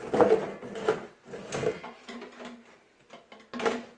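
Handling of hollow plastic water-softener parts around an empty plastic brine tank: a few bursts of knocks and scraping, the loudest about half a second in and another near the end.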